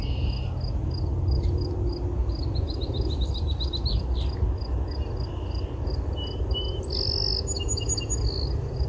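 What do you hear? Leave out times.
Summer nature ambience: an insect chirping in a steady, even, high pulse.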